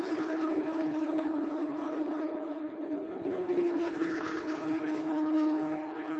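A pack of Porsche 911 GT3 Cup race cars accelerating hard away from the race start, their flat-six engines at high revs with many engine notes overlapping. The sound swells to a peak about five and a half seconds in as the last cars go by, then thins out near the end.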